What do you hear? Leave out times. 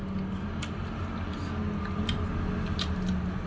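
Steady hiss of rain with a low hum under it, and scattered sharp wet clicks and smacks of people eating fruit.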